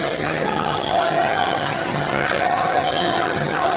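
Basketball game sound in an echoing gym: players and spectators chattering, with occasional basketball bounces on the court floor.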